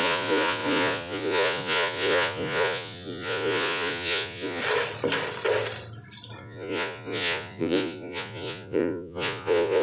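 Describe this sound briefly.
Popcorn kernels being stirred with a spatula in melted butter and salt in a nonstick pan, with irregular scraping and clicking over the low sizzle of the hot butter.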